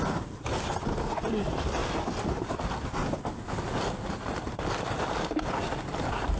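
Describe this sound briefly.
Cardboard boxes and bags being shifted and rummaged close to the microphone, with scraping, rustling and knocking over a steady rushing noise.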